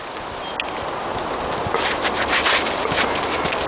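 Footsteps crunching in coarse, granular snow, starting about halfway through as a quick, irregular run of light crunches.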